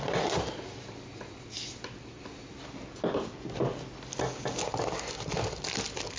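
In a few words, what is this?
plastic wrap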